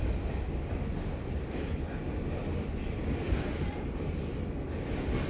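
New York City subway car running between stations, heard from inside the car: a steady, loud, low rumble of the wheels on the track.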